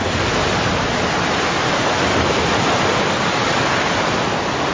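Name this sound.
ocean waves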